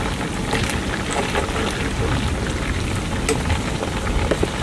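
Chicken drumsticks frying slowly in hot oil in a metal pot over a wood fire, a steady sizzle with scattered crackles and one sharp pop about three and a half seconds in.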